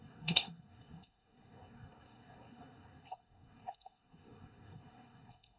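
Computer mouse clicking: a sharp double click about half a second in, then a few faint single clicks and a quick pair near the end, over near-silent room tone.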